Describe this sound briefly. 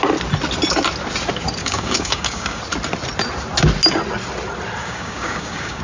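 Scattered metallic clinks and rattles of gear being handled inside a fire engine's cab.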